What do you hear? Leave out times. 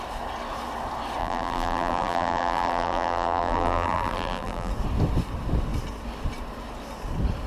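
Wind rushing over an action camera's microphone on a moving bicycle, over a steady low road rumble.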